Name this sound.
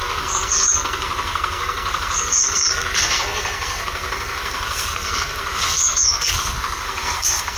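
tractor engine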